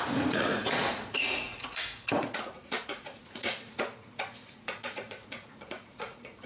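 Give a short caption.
The pressed-steel body of a 1930s Marx toy dump truck being taken apart by hand tools. There are irregular metallic clicks, taps and scrapes as a pointed tool pries at the body tabs and pliers work them open. The clatter comes in busy spells.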